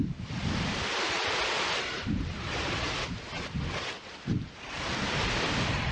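Heavy rain pouring down, a dense steady hiss picked up by an outdoor camera's microphone. It is cut into short stretches that stop and restart abruptly every second or two.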